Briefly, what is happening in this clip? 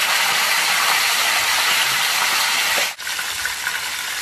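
Whole grouper frying in hot oil.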